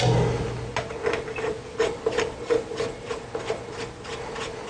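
Metal lathe cutting noise that fades out after a sharp knock in the first half second as the chuck stops. Then light metallic clicks and rubs, about four a second, from hand work at the threaded end of the part, over a faint steady hum.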